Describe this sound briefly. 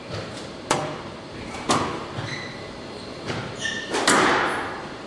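Squash rally.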